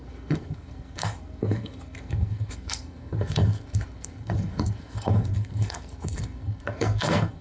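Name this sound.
slime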